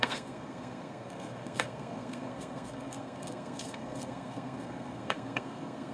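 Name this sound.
spoon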